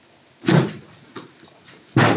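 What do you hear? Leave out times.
Kittens playing and pouncing: soft thumps and scuffling of paws on a floor mat and on cloth.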